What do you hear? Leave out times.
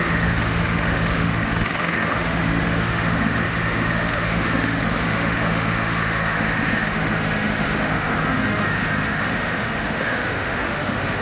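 Helicopter running on the ground just after landing: steady turbine and rotor noise with a high whine that slowly falls in pitch.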